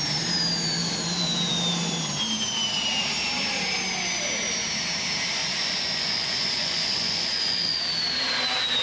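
Modified pulling tractor's supercharged engines running flat out under load, a loud steady roar with a high whine that slides slowly down in pitch.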